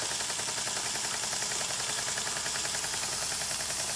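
Small model steam engine running fast on steam from a copper kettle boiler: a rapid, even ticking from the engine over a steady hiss of steam, some of it leaking from the kettle's nozzle.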